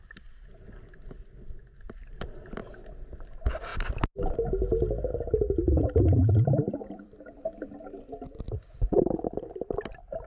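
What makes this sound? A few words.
underwater bubbles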